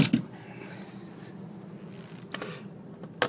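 Hand tools and parts being handled: a loud clatter at the start, then a few lighter clicks and knocks.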